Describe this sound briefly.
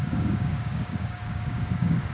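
Wind buffeting the microphone: a low, gusting rumble that rises and falls, under a faint steady tone.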